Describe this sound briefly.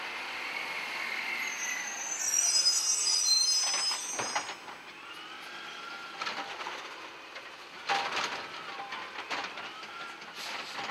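Automated side-loader garbage truck (DaDee Scorpion ASL) working a route: its engine rising and falling in pitch.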